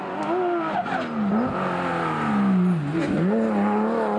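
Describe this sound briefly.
Classic Porsche 911 rally cars at full effort one after another, their air-cooled flat-six engines revving up and down repeatedly through gear changes and lifts for the bends.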